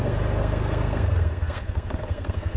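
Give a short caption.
Honda motor scooter's engine running while riding.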